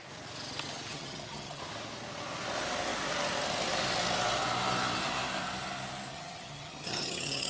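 A motor vehicle's engine going by, swelling to its loudest about halfway through and then fading.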